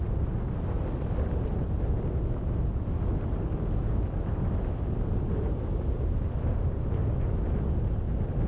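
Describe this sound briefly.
Steady wind buffeting the microphone of a skier's camera moving downhill at speed, a dense, low rumble with no let-up.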